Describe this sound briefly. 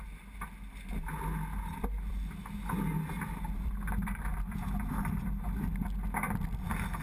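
Wind buffeting the boom-mounted GoPro's microphone as a J80 sailboat sails in a fresh breeze, giving a steady low rumble. Water rushes along the hull underneath, with scattered ticks and knocks through it.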